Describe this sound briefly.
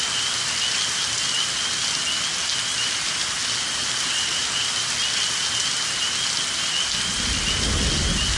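Steady rain falling on a lake, with scattered individual drops audible in the hiss.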